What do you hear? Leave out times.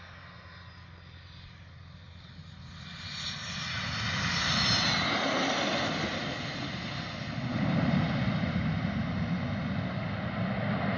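Cessna Citation VII business jet with twin TFE731 turbofan engines on landing.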